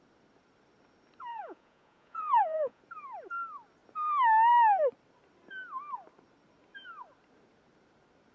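Elk cow-call mews: a run of about seven short, high calls, each sliding down in pitch, with the longest and loudest about halfway through.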